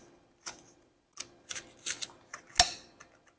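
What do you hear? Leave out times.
Sharp knife cutting and scraping parchment paper at the base of a cheesecake, tucking it under: faint, irregular dry scrapes and paper rustles.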